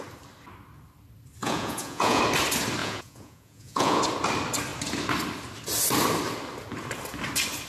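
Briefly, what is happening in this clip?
Tennis rally.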